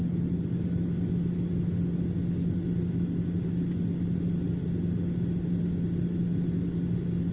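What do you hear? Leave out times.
Airliner cabin noise on approach: the steady rumble of the jet engines and rushing air, with a strong low hum.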